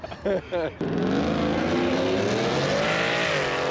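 Brief laughter, then a drag-racing car's engine at full throttle going down the strip, its pitch climbing for about two seconds, dipping briefly, then holding steady.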